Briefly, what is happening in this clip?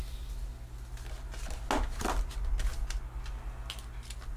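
Cardboard trading-card pack boxes and plastic wrapping handled and opened by hand: crinkling, tearing and scattered taps and knocks, over a steady low hum.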